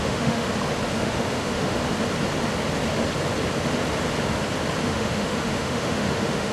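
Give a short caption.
Steady rush of water from a mountain waterfall and creek.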